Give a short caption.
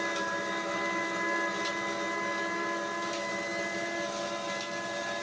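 Belt-driven flour mill running steadily, powered by a 22 hp diesel engine through a line shaft and flat belts, with a steady whine over the machinery.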